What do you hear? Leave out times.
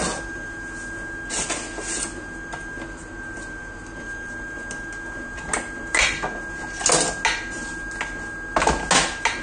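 Irregular clicks and knocks of a plastic rolling pin and a knife handled on a plastic cutting board as a ball of dough is flattened and rolled out thin, over a faint steady high tone.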